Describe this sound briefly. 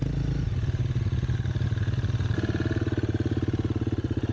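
Single-cylinder trail motorcycle engine running steadily while riding.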